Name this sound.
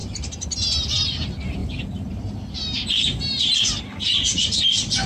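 aviary birds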